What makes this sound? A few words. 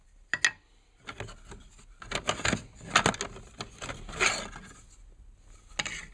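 wood pieces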